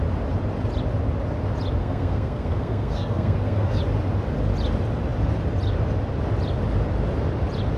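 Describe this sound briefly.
Autorack freight cars rolling past with a steady rumble of wheels on rail.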